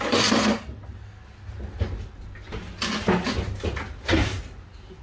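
Knocks and clatter of things being handled and set down, in three bursts: about half a second in, around three seconds in, and just after four seconds.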